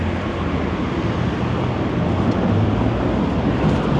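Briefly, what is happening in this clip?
A tram approaching along the street, its running hum growing steadily louder.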